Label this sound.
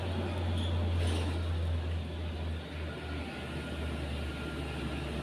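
traffic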